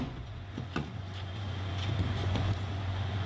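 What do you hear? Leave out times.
A loud, steady low machine hum, with scattered knocks and scrapes from hands handling the base of a washing machine.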